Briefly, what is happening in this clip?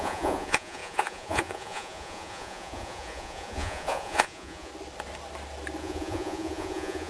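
Small pet rodents (pouched marmots) in a nest box.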